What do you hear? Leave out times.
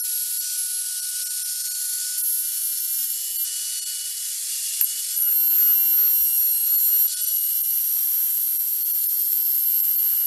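Plunge router fitted with a small template bit and guide bushing, running at a steady high whine while it cuts through a template into the wood, routing out a recess for an inlay patch.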